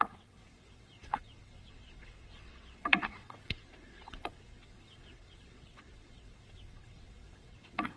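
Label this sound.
spoon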